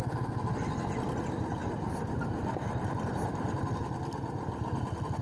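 Single-cylinder motorcycle engine idling with a steady, rhythmic low thump.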